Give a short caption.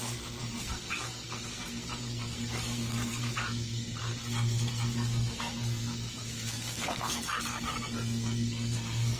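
Two Siberian huskies playing rough together, panting hard.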